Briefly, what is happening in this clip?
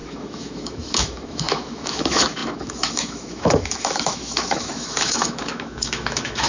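Thin clear plastic protective film, just peeled off a new iPad, crinkling and crackling in the hands, with a few sharp taps of handling.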